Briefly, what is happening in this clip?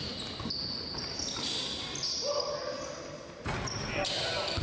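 Indoor basketball game on a hardwood gym floor: a basketball bouncing and sneakers squeaking in short high chirps, with players' voices echoing around the large hall.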